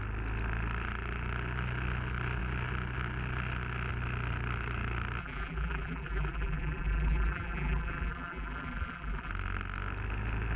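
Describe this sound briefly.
Off-road vehicle's engine running along a rough dirt trail, its pitch stepping up and down with throttle, under steady wind and terrain noise.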